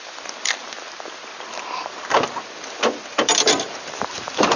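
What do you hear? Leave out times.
Light rain pattering.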